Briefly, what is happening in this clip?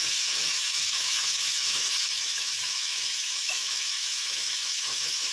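Whole frogs frying in oil in a pan: a steady sizzle with many small crackles.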